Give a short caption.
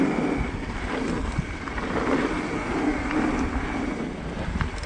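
A bicycle rolling over a rough gravel track.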